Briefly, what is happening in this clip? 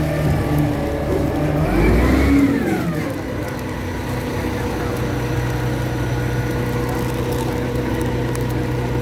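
Truck engine revving up and down several times.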